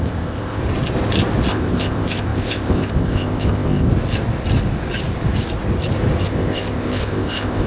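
Knife scraping along a barracuda's skin to scale and clean it, short strokes repeating about three times a second, over the low rumble of surf and wind.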